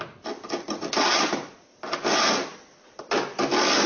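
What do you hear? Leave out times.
Knocks and scrapes of wooden boards and bar clamps being handled.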